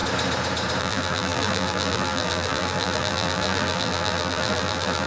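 Electric piston air compressor on a horizontal tank, running to refill the tank after air has been let out. It makes a fairly loud, steady chugging with a fast, even pulse from the pump strokes.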